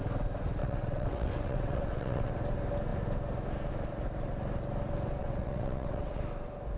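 Motorcycle riding along at steady engine speed, its engine hum holding one even note under heavy wind rumble on the microphone, fading out near the end.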